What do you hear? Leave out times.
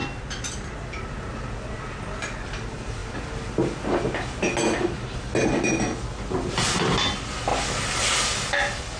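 Wooden spatula stirring and scraping around a stainless-steel pan in irregular strokes, through a simmering garlic butter sauce being thickened with cornstarch slurry, which sizzles underneath.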